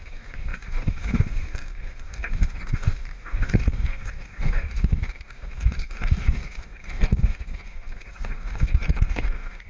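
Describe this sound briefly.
Downhill mountain bike ridden fast down a rough dirt trail: tyres rumbling over the ground with many irregular hard knocks as the bike hits bumps and roots, and a steady high buzz running underneath.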